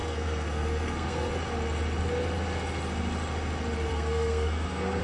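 Crawler excavator's diesel engine running steadily, with a wavering whine rising and falling over the drone as the arm and bucket move.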